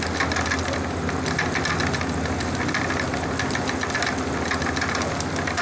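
Wooden spinning wheel running steadily as yarn is spun: a low, even whir from the turning flyer and bobbin, with light, irregular clicking.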